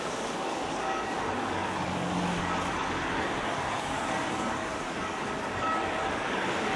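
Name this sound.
church bell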